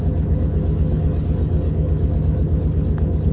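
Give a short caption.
Class 455 electric multiple unit's onboard machinery running while the train stands still: a loud, steady low throb pulsing rapidly and evenly over a constant hum.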